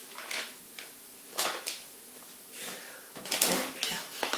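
Silicone spatula scraping soft shortbread dough around a glass mixing bowl and pushing it into a plastic piping bag: a series of short, irregular scrapes and rustles, the loudest about three seconds in.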